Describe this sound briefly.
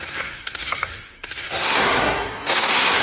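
Gunfire from several different guns in quick succession: two long runs of rapid, evenly spaced shots, with single sharp shots and a few longer, louder blasts between them.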